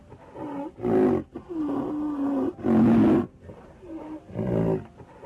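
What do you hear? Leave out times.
Rhinoceros calls.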